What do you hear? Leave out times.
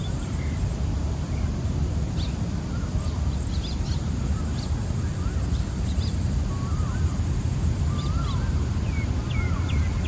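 Evening wetland chorus.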